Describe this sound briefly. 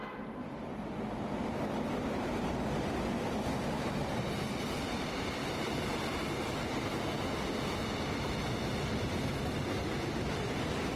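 Korail electric locomotive No. 8585 sounds two short horn blasts.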